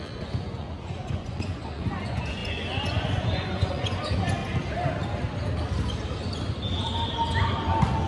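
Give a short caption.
Echoing hubbub of an indoor volleyball gym: indistinct voices of players and spectators, short high squeaks of sneakers on the hardwood court, and a few sharp thuds of balls striking.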